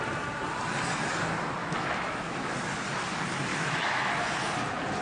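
Steady ambient noise of an ice hockey game in play, with skates scraping and carving on the ice.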